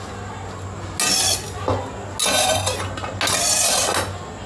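Metal kitchen utensils scraping and clattering against a stone countertop as chopped capsicum is gathered up: three sharp scrapes about a second apart, with a click between the first two.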